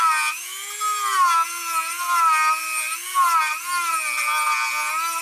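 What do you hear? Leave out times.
Dremel rotary tool running as its bit carves into a wooden dummy head.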